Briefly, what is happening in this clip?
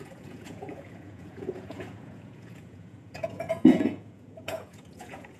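Steel dishes and pots being washed by hand: irregular clinks, knocks and scrapes of metal utensils.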